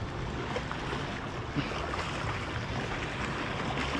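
Small waves washing and splashing against the rocks of a granite jetty, a steady rushing surf noise.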